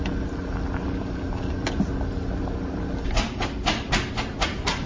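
A pot of rice noodles at a low boil, with a faint steady hum. From about three seconds in comes a quick run of sharp knocks, about four a second: a colander of drained rice noodles being shaken in the sink.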